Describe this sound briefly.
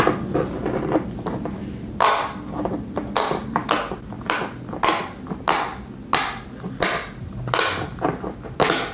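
Silicone pop-it fidget toy bubbles pressed in with fingertips, giving a run of sharp pops.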